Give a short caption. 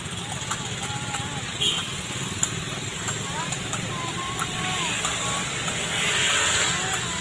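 Busy street traffic: motorcycle engines running close by in a steady low hum, with background voices and scattered light clicks.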